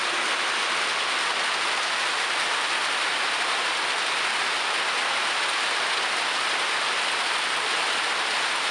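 Rain pouring steadily, a dense even hiss that does not let up.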